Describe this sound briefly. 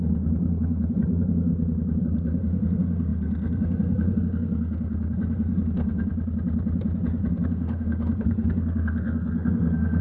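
Can-Am Outlander ATV engine running steadily at a constant speed.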